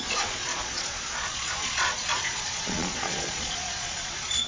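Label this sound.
kitchen tap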